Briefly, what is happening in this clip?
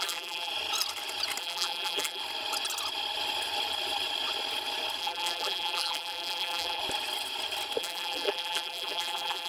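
Steady low-level background hum with a faint high whine, broken by a few light clicks and scrapes as gloved hands handle a nut and washer against the exhaust heat shield under the car.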